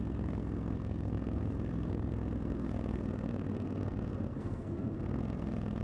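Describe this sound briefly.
Triumph Scrambler 1200 XC's 1200 cc parallel-twin engine running as the bike rides through city traffic, heard raw from the rider's position.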